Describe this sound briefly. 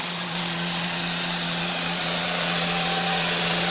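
Hot farm pulling tractor's turbocharged diesel engine running hard under load.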